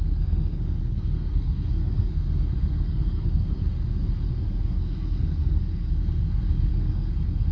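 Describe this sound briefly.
Car engine running with a steady, unchanging low rumble, nearly all of it deep bass, used as a monotone white-noise background.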